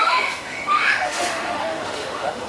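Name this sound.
children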